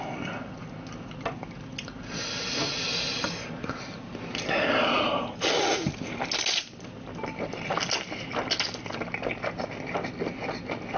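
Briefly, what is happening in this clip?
Close-miked eating of cold chewy jjolmyeon noodles topped with crispy fried bits: a few longer slurps of noodles, and wet chewing broken by many short sharp clicks and crunches.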